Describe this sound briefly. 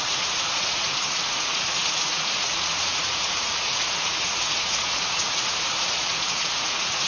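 Steady rain: an even hiss of falling drops, with scattered louder individual drop ticks.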